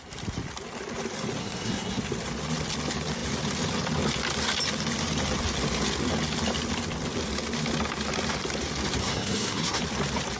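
Gardena push leaf collector rolling over a lawn, its wheel-driven brush roller whirring steadily and flicking leaves into the catch bag, with a few sharp clicks about four and a half seconds in. It goes quieter briefly just after the start and again at the end.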